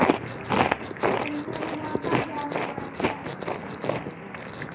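Close-up chewing of crisp fried food: a run of crunches about twice a second, loudest in the first second and a half and growing fainter as it is chewed down.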